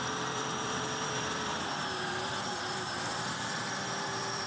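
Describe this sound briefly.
Heavy diesel engines of a dump truck and an excavator running steadily, with a high whine over the engine note.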